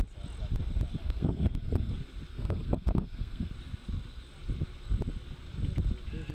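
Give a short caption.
Wind buffeting the microphone in uneven gusts, with low, indistinct voices mixed in.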